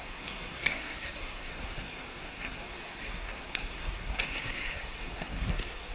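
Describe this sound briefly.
Water slapping and splashing around a kayak, in a few short bursts over a steady low rumble of wind on the microphone.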